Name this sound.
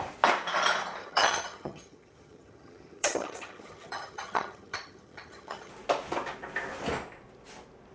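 dishes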